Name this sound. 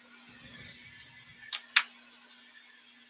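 scrubbing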